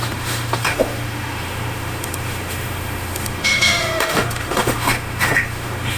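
A gas pressure regulator being handled and pressed back into its cardboard box insert: light knocks and clicks around a second in and again between four and five and a half seconds, with a brief squeak just before four seconds, over a steady low hum.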